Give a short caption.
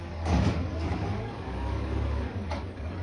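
Diesel engine of a McNeilus automated side-loader garbage truck running steadily while its hydraulic arm tips a trash cart and lowers it back down.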